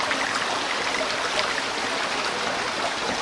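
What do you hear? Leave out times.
Water running steadily through a cave passage from the cave's underground stream and waterfall: an even rushing splash with no let-up.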